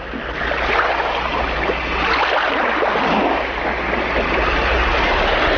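Ocean surf: waves washing in, fading up from silence at the start and swelling and easing as each wave breaks.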